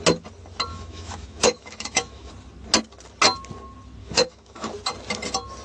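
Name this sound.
digging tool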